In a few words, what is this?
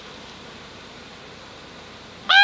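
raven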